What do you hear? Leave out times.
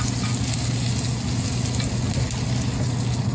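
Hot oil from a just-poured seasoning of fried spices and dried red chillies sizzling: a steady hiss with scattered small crackles and pops, over a steady low hum.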